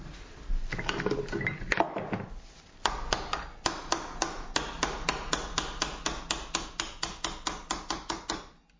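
Hammer driving a punch against the brake pad retaining pin of a motorcycle front brake caliper held in a vise, knocking the pin out. There are a few scattered knocks, then a steady run of sharp metal taps at about four a second. After a brief pause comes one last, harder strike that rings.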